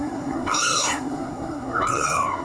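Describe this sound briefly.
Eleven-day-old Siamese and Oriental kittens mewing.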